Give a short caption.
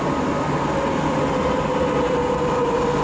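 Madrid Metro Line 6 train running, a steady rumble and rail noise.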